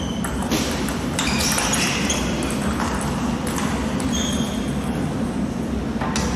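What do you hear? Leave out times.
Table tennis ball rally: a quick series of sharp, ringing pings as the ball strikes the table and rackets, over a steady hall din.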